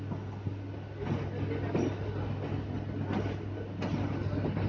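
Suburban local train running, heard from on board: a steady low hum and rumble from the moving coach, with irregular clicks and knocks as the wheels cross rail joints and points.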